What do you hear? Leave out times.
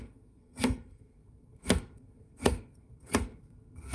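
Kitchen knife slicing a vegetable on a cutting board.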